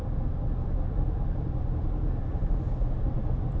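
Steady low rumble of a car in motion, heard from inside the cabin.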